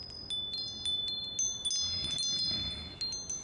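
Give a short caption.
Delicate high chime tones struck one after another and ringing on, overlapping like wind chimes.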